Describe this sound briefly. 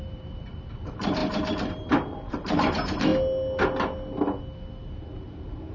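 1977 Gottlieb Jungle Queen electromechanical pinball machine in play: sharp clacks of bumpers and flippers and rattling runs of score reels and relays.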